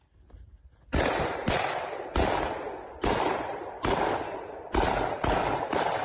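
A competitor's firearm firing a string of about nine shots, starting about a second in, spaced roughly half a second to a second apart, each followed by a ringing echo.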